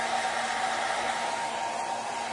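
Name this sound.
hair dryer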